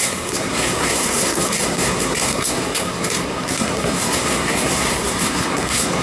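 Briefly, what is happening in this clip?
Plastic bubble wrap crinkling and crackling as it is handled, with scattered small sharp clicks all through.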